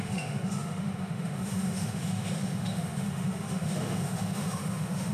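Eggplant pieces sizzling in hot oil in an aluminium kadai as they are laid in one by one, with scattered small spits and ticks over a steady low hum.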